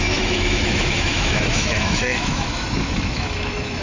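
A city bus's engine idling close by, a steady low rumble, with people talking faintly around it.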